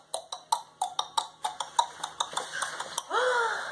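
A woman imitating a horse with her mouth: rapid tongue clicks, about five a second, mimicking the clip-clop of hooves, then a short vocal whinny rising and falling in pitch near the end.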